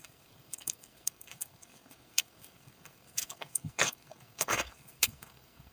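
Felt-tip markers being handled on a desk: scattered light clicks and taps, then a cluster of louder clicks and short scrapes about three and a half to five seconds in.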